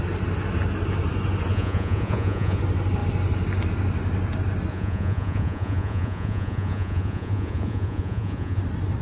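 2017 Toyota Tundra's V8 idling with a steady low hum; the owner calls it quiet.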